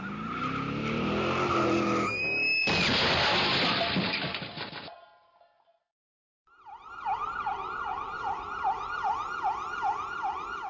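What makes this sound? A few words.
siren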